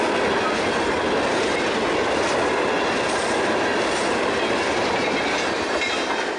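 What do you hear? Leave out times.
Norfolk Southern grain train's covered hopper cars rolling past at speed, wheels clicking over the rail joints amid a dense rush of rail noise.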